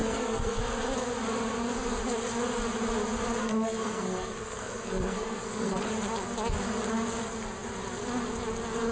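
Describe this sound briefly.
A swarm of honeybees buzzing at the hive entrance as they fly in and out, a steady hum that swells and wavers as bees pass close by, with a few short soft taps.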